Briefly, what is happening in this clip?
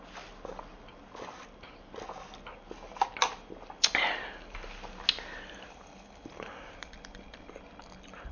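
Close-up eating sounds of a person chewing fried chicken: soft wet mouth clicks and smacks scattered throughout.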